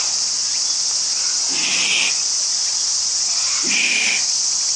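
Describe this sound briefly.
Steady, high-pitched insect chorus throughout.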